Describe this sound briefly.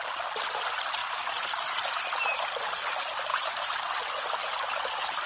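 Shallow river running steadily over gravel close to the microphone, with a few small splashes as someone wades in and sits down in the water.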